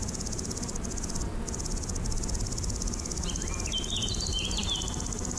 Meadow at średniak, Szczawnica, Poland - (183 BI) Meadow insects
Binaural recording of insects on a meadow, on Średniak Hill.
Recorded with Soundman OKM on Sony PCM D100